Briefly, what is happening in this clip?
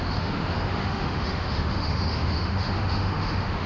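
Crickets chirping in a rapid, steady run of short high-pitched pulses, over a low steady rumble.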